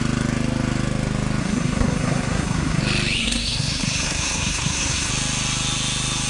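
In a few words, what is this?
angle grinder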